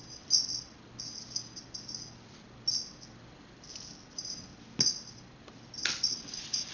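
Feather cat toy being jiggled, giving short, irregular high-pitched bursts, with a sharp knock about four and a half seconds in and a brief rustle near the end as a kitten pounces.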